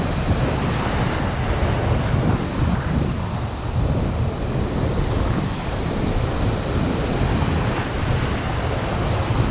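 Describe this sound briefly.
Surf breaking and washing in close around the wading angler, with wind buffeting the microphone in a steady low rumble.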